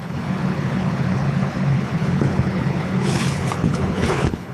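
Butane jet-torch lighter burning with a steady hiss. Rubbing noise and a few clicks of handling come from about three seconds in.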